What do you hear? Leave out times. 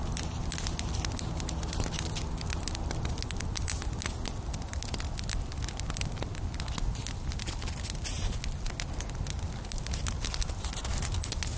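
Bonfire crackling, with frequent sharp pops and snaps.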